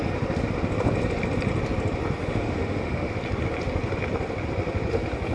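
Royal Enfield Classic 500's single-cylinder engine running steadily in first gear, engine braking down a steep dirt track.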